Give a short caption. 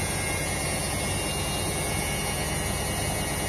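Front-loading Indesit washing machine running a wash cycle: a steady motor hum as the drum turns the load.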